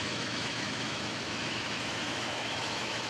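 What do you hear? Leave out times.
Canadian Pacific diesel freight locomotive approaching and passing.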